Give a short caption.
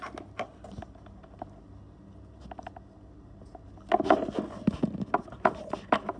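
Hands handling an electric fan's power cord and wiring close to the microphone: irregular clicks and scrapes in scattered clusters.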